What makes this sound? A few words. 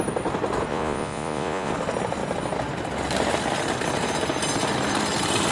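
jackhammer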